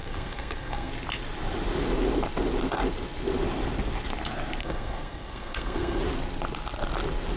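Close-miked eating and food-handling sounds of a Philly cheesesteak: soft crinkly rustling of the bread and meat, a few sharp clicks, the loudest about two and a half seconds in, and a bite into the roll near the end.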